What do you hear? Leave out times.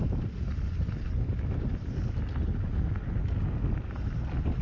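Wind buffeting the microphone over the rumble of mountain bike tyres on a dirt forest trail during a fast descent, with scattered clicks and rattles from the bike over bumps.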